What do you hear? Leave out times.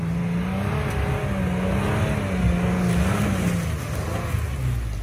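Toyota FJ Cruiser's 4.0-litre V6 revving hard under load as it climbs a steep hill.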